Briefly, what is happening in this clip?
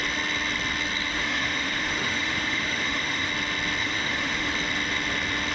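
Electric RC car's motor and gear drive whining steadily as it drives, over a rough rumble from the wheels.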